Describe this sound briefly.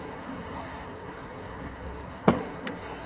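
Fireworks shells bursting in a series of sharp bangs, about seven in all.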